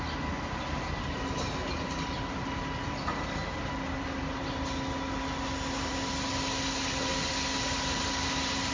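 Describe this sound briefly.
Air-conditioner outdoor unit running with a steady hum and a few faint whining tones. Over it comes faint tearing and rustling as a jackfruit is pulled apart by hand along its seams.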